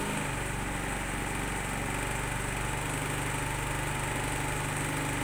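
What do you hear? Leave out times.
Scooter engine started cold.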